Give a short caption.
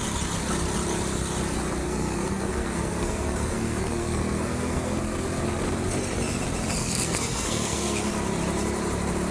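Go-kart engine heard from onboard at racing speed, its pitch rising and falling as the throttle opens and closes through the corners.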